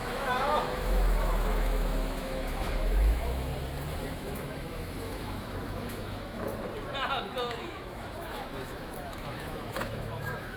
Zhongzheng, Keelung - Intersection
A group of people gathered in front of the temple, Traditional temple festivals, Sony PCM D50 + Soundman OKM II
基隆市 (Keelung City), 中華民國, June 2012